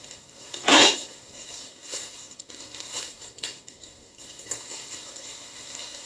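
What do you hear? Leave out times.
Clear plastic packaging bags crinkling and rustling in scattered bursts as they are handled and opened.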